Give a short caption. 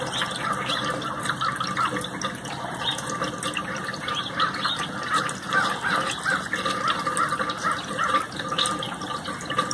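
A flock of crows cawing, many calls overlapping without a break, with rain falling.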